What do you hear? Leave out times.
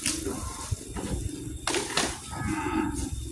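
Asian bull elephant handling thrown grass and leaves with his trunk: rustling and sharp knocks.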